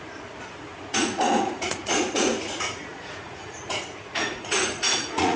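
Handling noises: a string of short, soft knocks and rustles in two bursts, one starting about half a second in and one in the second half.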